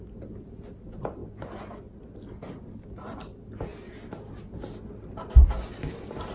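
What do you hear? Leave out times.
A pen scratching on a paper plate in a series of short, faint drawing strokes.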